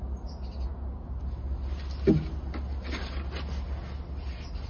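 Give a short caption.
Paintbrush bristles rubbing and dabbing rust neutralizer onto rusty steel.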